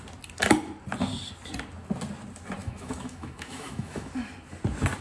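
A cardboard box being handled and its flaps pulled open, with rustling and scattered knocks; a sharp knock comes about a second in and another near the end.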